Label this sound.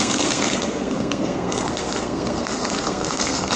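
plastic bag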